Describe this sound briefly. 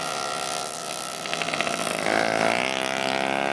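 Several single-speed two-stroke moped engines racing at high revs.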